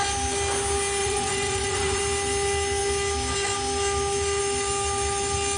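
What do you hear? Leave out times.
CNC wood router running at steady speed, its spindle giving a constant whine while the small carving bit cuts a groove into a wooden board.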